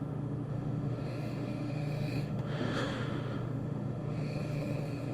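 Three faint, drawn-out sniffs as a man noses whisky in a stemmed tasting glass.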